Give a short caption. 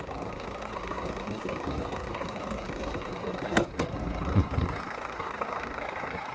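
Scania P114's six-cylinder diesel engine idling steadily.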